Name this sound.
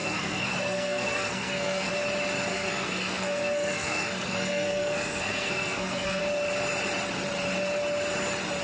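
angle grinder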